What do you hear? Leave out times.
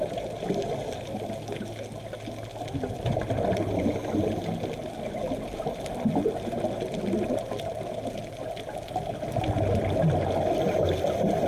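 Underwater sound of a scuba diver's breathing.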